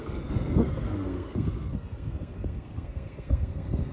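Wind buffeting the phone's microphone in uneven gusts, with surf breaking on the beach behind it.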